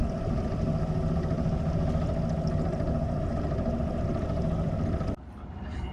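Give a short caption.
Water rushing and splashing along the side of a moving sailboat's hull, picked up close to the waterline, with a low rumble and a faint steady hum underneath.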